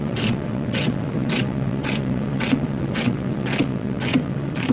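Chef's knife chopping a celery stalk on a plastic cutting board: about nine even cuts, roughly two a second, each a crisp tap of the blade on the board, over a steady background hiss.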